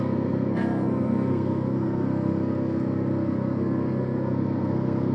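Wood chipper's engine running steadily at constant speed, a continuous even drone with no change in pitch.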